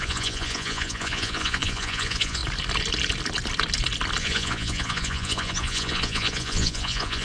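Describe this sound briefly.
Water running steadily in a small garden stream fed from a pond: an even trickling and splashing.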